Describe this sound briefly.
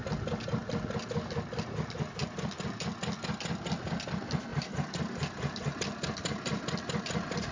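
Engine-driven machinery of a concrete block-making setup, a drum concrete mixer and block press, running steadily with a fast, even chugging beat.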